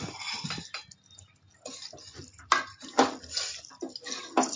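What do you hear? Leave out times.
A wooden spatula stirring cluster beans and mutton curry in an aluminium pressure cooker. It makes irregular wet scrapes and knocks against the pot.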